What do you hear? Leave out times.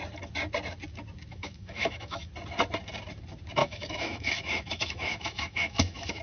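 Scissors cutting the sides off a thin cardboard cornstarch box, with the cardboard scraping and crackling as it is handled. A dense stretch of cutting and rustling gives way to scattered snips and taps.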